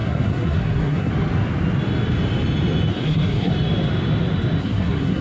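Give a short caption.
Steady low rumble of open-air background noise, with faint high thin tones coming and going.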